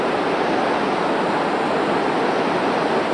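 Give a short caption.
Water of a shallow, boulder-strewn river rushing steadily over rocks and small rapids.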